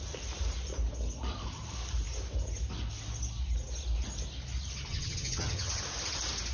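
An Asian elephant feeding from a plastic bucket of fruit, its trunk rustling in the bucket, with faint bird chirps in the background and a low rumble of wind on the microphone.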